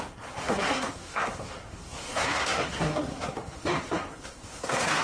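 Plastic wrap crinkling and cardboard packaging rustling as an electric grill is pulled out of its box and handled, in several separate bursts.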